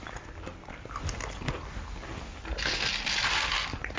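Dry sweetened puffed wheat cereal rustling and crackling as hands dig into a bowl of it. Soft scattered crackles lead into a louder, dense crackling for about a second near the end.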